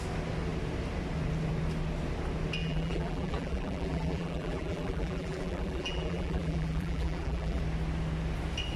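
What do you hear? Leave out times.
Street traffic ambience by a bus stop.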